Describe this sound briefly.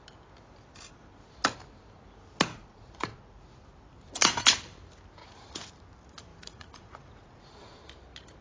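Steel tongs knocking and clinking against a freshly cast copper ingot and its metal mould as the ingot is gripped, tipped out and set down on paving.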